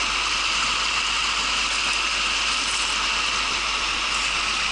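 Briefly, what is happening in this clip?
Steady babbling of a small river running over a shallow stony riffle.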